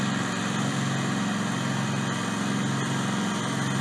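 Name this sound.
lawn mower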